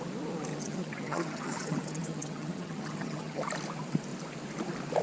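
Kayak being paddled: quiet splashes and drips of water from the paddle, with a few light knocks.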